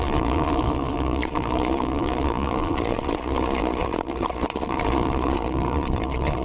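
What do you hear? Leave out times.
2010 Specialized Stumpjumper Comp mountain bike descending a dirt trail at speed, heard from a GoPro on the bike: a steady rush of tyre and wind noise with constant small rattles and knocks as the bike runs over the rough ground.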